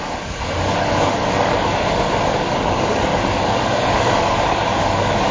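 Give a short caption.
Shantui crawler bulldozer's diesel engine running steadily under load, with the clatter of its steel tracks as it pushes and levels soil and stone.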